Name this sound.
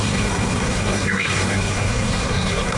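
bird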